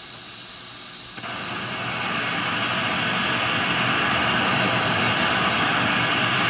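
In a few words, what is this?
radio receiver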